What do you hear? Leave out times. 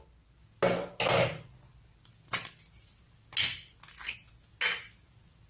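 Clear slime being worked by hand, giving about ten sharp wet pops and crackles at irregular intervals.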